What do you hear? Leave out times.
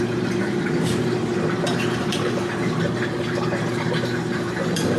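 A spoon tapping and scraping against glass bowls as rice-and-chicken filling is scooped into green bell peppers. It gives a handful of sharp clinks.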